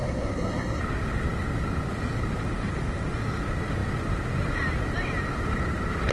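Small boat's engine running steadily under way: a low rumble with a faint steady whine above it. A sharp click near the end.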